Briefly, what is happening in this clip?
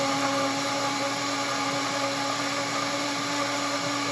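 Nutribullet countertop blender starting up on whole strawberries.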